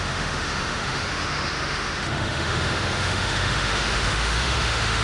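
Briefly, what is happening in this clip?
Fiat tractor's diesel engine working hard under heavy load, held at high speed as it pulls a stuck, loaded sugarcane trolley.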